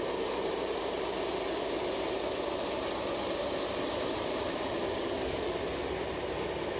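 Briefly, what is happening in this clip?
JR DE10 diesel-hydraulic locomotive pulling away under power, its V12 diesel engine running loud.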